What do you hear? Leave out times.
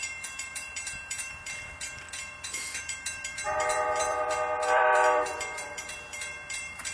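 Amtrak diesel locomotive's horn sounding three blasts as the train approaches a grade crossing.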